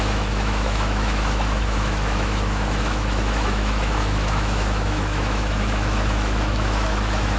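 Small tour boat's motor running at a steady speed, a low even hum, with water rushing along the hull.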